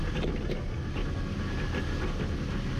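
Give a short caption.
A vehicle engine running steadily without a break, a deep, even rumble with faint steady tones above it.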